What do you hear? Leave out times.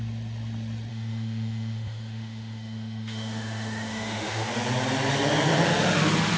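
Tarot 680 Pro hexacopter's six SunnySky 3508 580kv brushless motors with 13-inch carbon propellers: a low hum.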